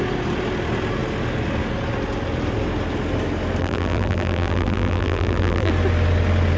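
Merlo Panoramic P26.6 Plus telehandler's diesel engine running as the machine drives past, a steady low drone that grows louder about five seconds in.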